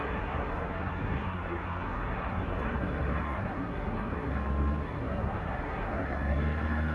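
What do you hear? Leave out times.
Street traffic.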